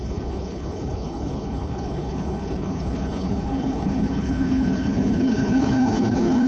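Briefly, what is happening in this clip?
A ČD City Elefant (class 471) double-deck electric train approaching a level crossing.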